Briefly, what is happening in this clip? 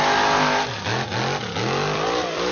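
Mega truck's engine revving hard, its pitch rising and falling again and again as the throttle is worked through a mud pit.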